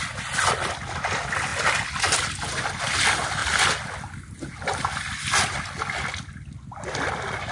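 Water splashing and sloshing as a cast net is thrown into shallow muddy water and hauled back in by hand, coming in uneven bursts with brief lulls.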